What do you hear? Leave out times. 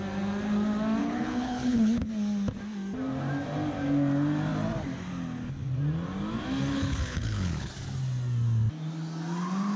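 Classic cars driven hard up a tarmac hill-climb, one after another, engines revving up and down through the gears with tyres squealing as they slide through the bend.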